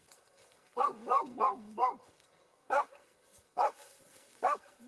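Laika dog barking: a quick run of four barks about a second in, then three single barks a little under a second apart.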